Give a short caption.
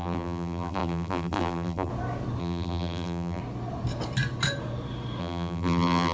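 A spoon scraping and clinking in a non-stick frying pan while scooping out masala filling, over a steady hiss and hum.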